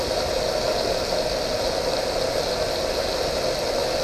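Vegetables frying in a wok on high heat, a faint steady sizzle.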